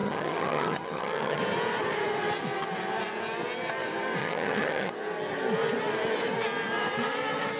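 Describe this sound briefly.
A field of kart cross buggies racing, several high-revving motorcycle engines at once, their overlapping pitches rising and falling as the cars accelerate and shift through the corners.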